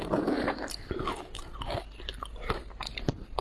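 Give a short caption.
Close-miked crunching and chewing of crushed ice coated in matcha and milk powder, eaten by the spoonful: a dense, continuous crackle of ice breaking between the teeth.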